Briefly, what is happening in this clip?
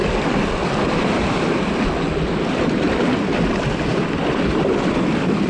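Sea waves washing and splashing against a rock ledge, with wind buffeting the microphone.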